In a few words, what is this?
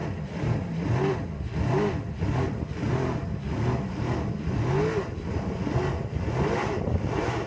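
jet ski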